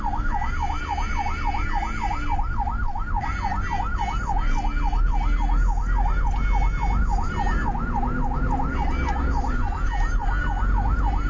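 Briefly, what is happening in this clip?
Ambulance siren in fast yelp mode.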